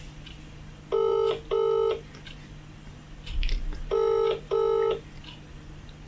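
Phone ringback tone through a smartphone's loudspeaker while an outgoing call waits to be answered: the British double ring, two short beeps repeated twice about three seconds apart.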